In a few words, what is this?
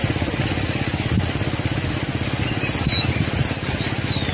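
engine, bird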